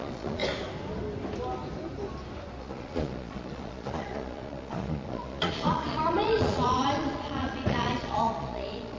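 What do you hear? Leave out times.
Indistinct talking in a reverberant school gymnasium: voices away from the microphone, one of them asking a question, with audience murmur behind.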